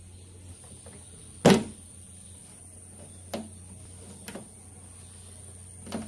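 Old rubber window weatherstrip being pulled off the door of an Isuzu D-Max: one sharp snap about two seconds in as the strip pops free of the door flange, then a few lighter clicks as it is worked loose and lifted away.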